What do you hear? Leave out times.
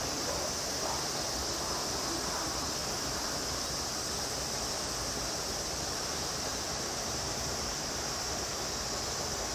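Steady outdoor background noise with a continuous high-pitched hiss.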